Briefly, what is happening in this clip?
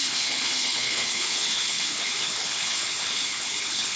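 Motorcycle engine running as the bike is ridden slowly in circles, its pitch drifting a little up and down with the throttle.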